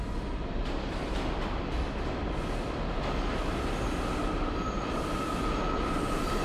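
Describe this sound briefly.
An eight-car train of R179 subway cars running along the platform track: a steady rumble of wheels on rail with a high, continuous wheel squeal.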